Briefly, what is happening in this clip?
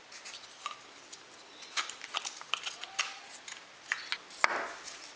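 Small wooden box being handled on a workbench: scattered light clicks, taps and rubbing.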